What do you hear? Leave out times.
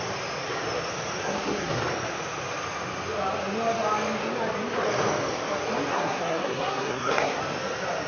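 Several electric radio-controlled model cars racing, their motors giving high whines that rise and fall as they speed up and slow down, mixed with tyre and chassis noise. Voices are heard throughout.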